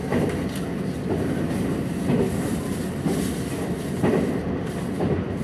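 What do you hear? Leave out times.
Local passenger train running at speed, heard from inside the carriage.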